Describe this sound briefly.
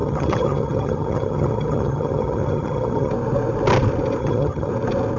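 Bicycle riding along a path: steady rolling noise of the tyres with a few short knocks from bumps.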